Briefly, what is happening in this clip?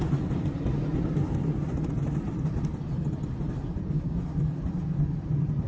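Airbus A320 cabin noise on the ground after landing: a steady rumble of the engines and wheels rolling on the runway, heard from inside the cabin, with a steady low hum.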